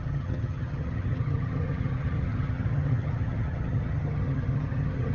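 Steady low drone of a large mining haul truck's diesel engine and drivetrain, heard from inside the cab while it drives along a rough haul road.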